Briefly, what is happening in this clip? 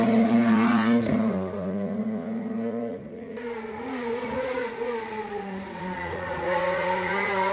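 A rally car's engine revving hard on a special stage, its pitch climbing and dropping several times with gear changes and throttle lifts as the car approaches.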